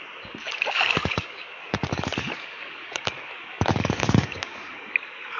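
Paddle strokes splashing and gurgling in river water beside a bamboo raft, in bursts roughly every second or so, over a steady high hiss.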